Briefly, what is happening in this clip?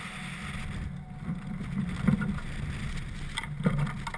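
Wind buffeting the microphone over the rumble of a DN iceboat's runners on the ice, with several sharp knocks and thumps.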